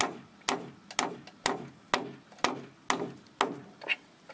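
Hammer driving a nail at an angle into a wooden board (toenailing): about ten even strikes, roughly two a second, that stop shortly before the end.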